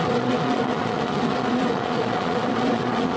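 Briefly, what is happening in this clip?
Colchester Student metal lathe running steadily under power, its gearing whining, while the tool takes roughing cuts along a thin aluminium spindle that flexes against the tool, leaving a rough, scrapy finish.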